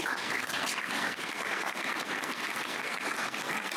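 Audience applauding steadily, a dense patter of many hands clapping that starts abruptly at the end of a speech.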